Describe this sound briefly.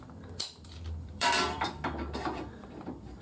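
Scattered metallic clinks and clicks of hand tools, a torque wrench and sockets, knocking against a motorcycle engine's bolts and casing.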